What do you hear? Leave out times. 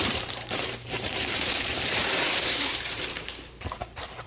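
Clear plastic bag crinkling as it is handled and pulled off a canvas tote bag.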